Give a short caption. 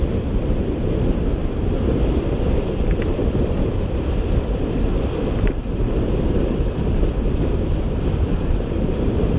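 Steady, loud wind buffeting an action camera's microphone on a bicycle descending at speed.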